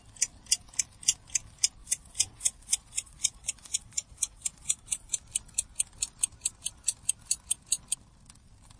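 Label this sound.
clock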